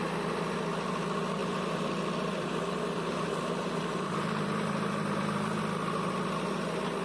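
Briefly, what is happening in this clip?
A JCB backhoe loader's diesel engine runs steadily while its backhoe arm uproots a palm tree.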